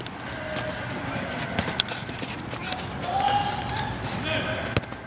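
Children's voices calling out, unclear and at some distance, over outdoor background noise, with two sharp knocks of footballs being kicked.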